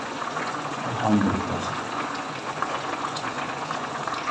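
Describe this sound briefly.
Chicken and broth simmering in a steel pot, a faint steady bubbling.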